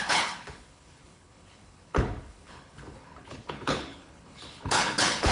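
Rear door of a Chevrolet Spark shutting with a solid thud about one and a half seconds in. Near the end it is worked again: a quick run of latch clicks and knocks and another heavy thud.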